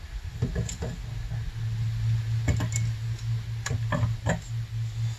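Light clicks and clinks of small hard carburetor parts being handled, in small clusters, over a steady low hum.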